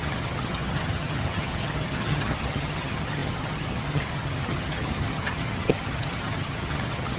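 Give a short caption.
Steady rain falling on wet paving and puddles, with single drops ticking out louder here and there.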